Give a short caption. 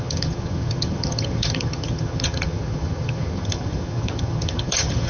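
Foil wrapper of a Pokémon card booster pack being worked at to tear it open: scattered faint crinkles and ticks.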